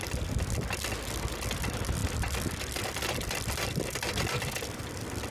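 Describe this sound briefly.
Bicycle rolling along a paved path, its frame and rack rattling and clicking over bumps, with wind rumbling on the microphone.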